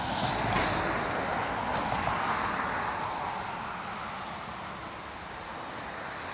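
Jet airliner engine noise, a loud rushing roar that swells to a peak about half a second in and then slowly fades.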